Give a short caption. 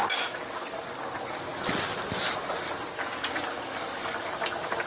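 Pork rib curry simmering in a wok with a steady bubbling, broken by a few sharp clinks and knocks of a spoon, jar and dishes.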